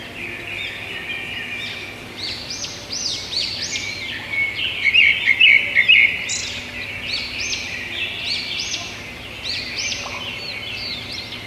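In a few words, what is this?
bird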